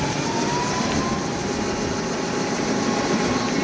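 Open-sided cart running steadily along a paved road: wind and tyre noise with a faint motor whine.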